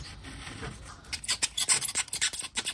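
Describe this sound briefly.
Hobby knife blade cutting through thermocol (expanded polystyrene foam) in quick repeated strokes.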